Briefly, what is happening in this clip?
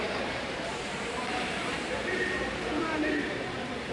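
Spectators talking in an echoing indoor pool hall.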